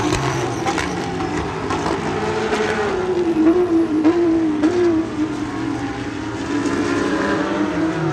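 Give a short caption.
Race car engines at speed, several at once, their pitch rising and falling as they accelerate and pass.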